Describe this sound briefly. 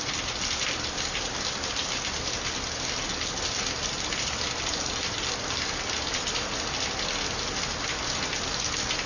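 Heavy rain falling steadily: an even, hissing patter of countless drops, mostly high-pitched, with no change throughout.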